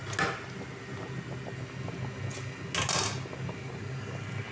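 Cookware clinking against a cooking pot: one sharp clink about half a second in and a short rattle of clinks around three seconds in, over a low steady hum.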